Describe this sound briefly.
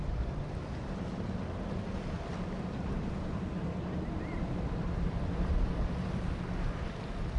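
Boat engines running over a steady wash of water, with wind buffeting the microphone.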